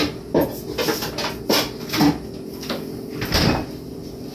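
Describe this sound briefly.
Kitchen clatter: scattered knocks and clinks of dishes and utensils.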